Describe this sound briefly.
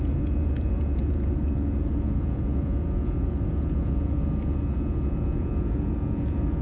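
Airbus A319 cabin noise during the climb after take-off: a steady, loud rumble of the turbofan engines and rushing air, with several steady whining tones from the engines riding on top.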